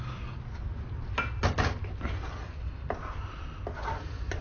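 Metal kitchen utensils and cookware knocking and clinking: a few scattered sharp knocks and clinks, the loudest cluster about one and a half to two seconds in.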